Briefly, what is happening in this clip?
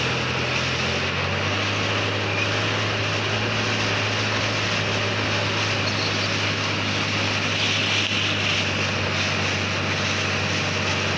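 Motorboat engine running steadily under way, with water rushing and splashing past the hull.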